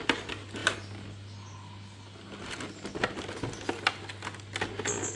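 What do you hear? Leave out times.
A cardboard box being handled and turned over in the hands: irregular taps, scrapes and rustles of the cardboard and packing tape, in two busy spells. A steady low hum runs underneath.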